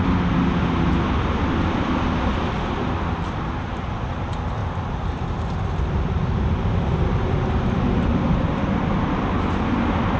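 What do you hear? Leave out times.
Steady rush of a fast-flowing brook mixed with road traffic noise.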